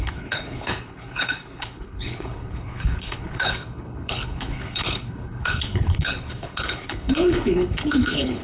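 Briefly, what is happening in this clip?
Metal fork and spoon scraping and clinking against a plate, with many irregular sharp clicks as the last noodles are gathered up.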